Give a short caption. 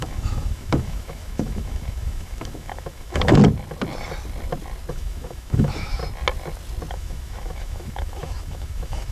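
Small clicks and knocks of fishing gear on a plastic pedal kayak, over a steady low rumble of wind and water on the microphone, as a bent rod and reel are worked against a hooked fish.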